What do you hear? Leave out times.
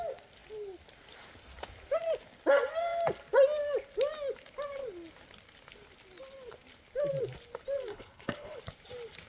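An animal calling again and again: many short calls, each rising and falling in pitch, in clusters with short gaps.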